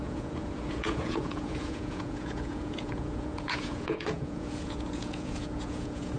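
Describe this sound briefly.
Scattered light knocks and clinks of a glass vase being handled on the table while rope is pressed and wound onto it, over a faint steady hum.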